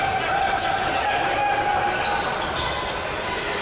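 Live basketball game sound on an indoor court: the ball bouncing on the hardwood floor, with voices from the players and the crowd echoing in the arena.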